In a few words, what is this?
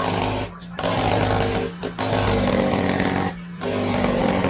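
electric fan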